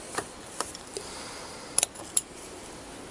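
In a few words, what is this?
metal parts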